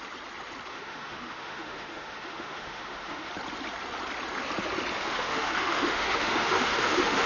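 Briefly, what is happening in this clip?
Steady splashing of water from pool water features, fountain bowls and a rain curtain spilling into the pool.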